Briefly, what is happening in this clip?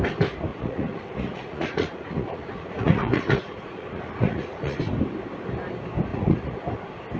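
Moving Indian Railways express train heard from an open coach door: a steady rumble of the coaches with the wheels clicking irregularly over rail joints.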